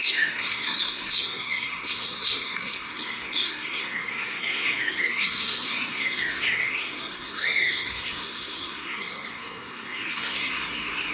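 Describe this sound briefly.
A flock of small birds chirping and twittering together, with rapid runs of high chirps coming in waves over a faint steady hiss.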